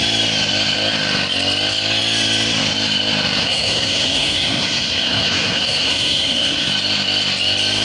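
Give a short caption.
Petrol brush cutter running hard.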